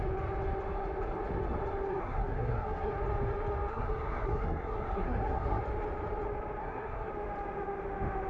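Electric hub motor of an AOSTIRMOTOR S07-B fat-tire e-bike whining at full pedal assist near its top speed of about 25 mph. The whine is steady with several pitches, climbs slightly, then drops a little near the end, over heavy wind rumble on the microphone.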